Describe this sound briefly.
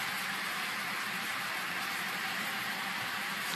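Water running hard into a bathtub, pouring onto a waterproof duffel bag to soak it, a steady hissing rush.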